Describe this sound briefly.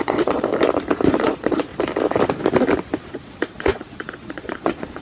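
Cardboard toy box being handled and worked open.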